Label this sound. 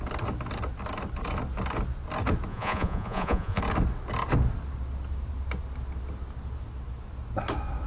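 ratchet wrench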